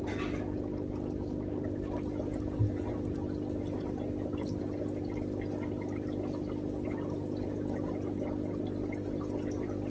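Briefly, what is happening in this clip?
Water trickling and splashing in a fish tank over a steady low hum, with a few short splashes.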